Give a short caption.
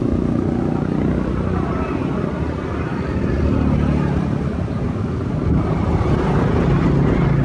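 A vehicle engine running steadily.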